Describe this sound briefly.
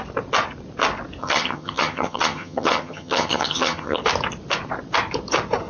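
Close-miked chewing of a mouthful of spicy stewed food.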